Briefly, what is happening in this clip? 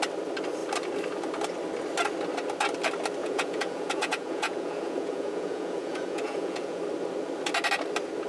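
Steady low hum with scattered clicks, small knocks and mouth sounds, from grapes being eaten and a glass of milk handled on a wooden table.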